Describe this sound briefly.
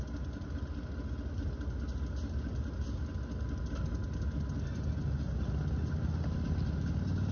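Pan Am Railways diesel locomotives hauling a freight train, their engines running with a deep drone that grows louder as they approach.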